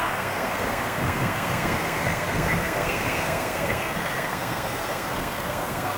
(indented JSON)
{
  "title": "koeln, evening atmosphere",
  "description": "recorded june 22nd, 2008, around 8 p. m.\nproject: \"hasenbrot - a private sound diary\"",
  "latitude": "50.97",
  "longitude": "6.94",
  "altitude": "50",
  "timezone": "GMT+1"
}